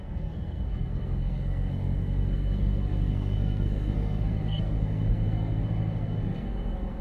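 A car's engine and tyres heard from inside the cabin while driving: a steady low rumble that eases a little near the end.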